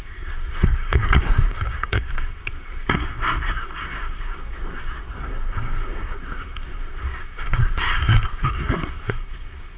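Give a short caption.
Snowboard sliding and scraping over groomed snow, swelling louder a couple of times as the board turns, with wind rumbling on the body-mounted camera's microphone.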